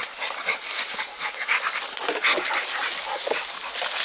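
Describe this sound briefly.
A dog panting.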